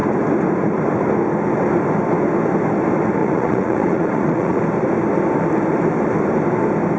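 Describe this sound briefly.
Cabin noise inside a Boeing 777-300 on its takeoff run: the engines at takeoff thrust and the rumble of the runway roll, a steady dense noise with a faint steady whine.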